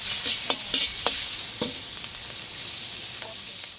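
Squid sizzling as it stir-fries in hot oil in a wok, with the metal wok turner knocking and scraping against the pan a few times in the first couple of seconds. The sizzle eases off somewhat near the end.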